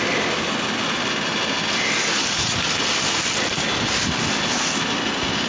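Steady outdoor background noise with no clear source, with a few faint brief sounds in the second half.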